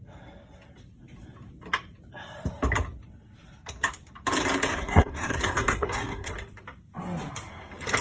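Metal clattering and knocking from work under a car during a transmission removal: a few separate knocks, then a couple of seconds of loud rapid clatter with one heavy thump about five seconds in, and more clatter near the end.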